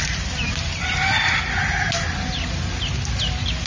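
A rooster crowing once, faint and distant, starting about a second in and lasting about a second and a half. A few sharp clicks from the leafy branches being pulled and picked.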